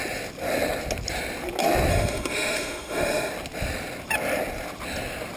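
Corratec mountain bike rolling over a bumpy dirt trail, with the rider breathing hard in a steady rhythm. A sharp clunk about one and a half seconds in as the bike jolts over a bump, with a few lighter rattles and clicks.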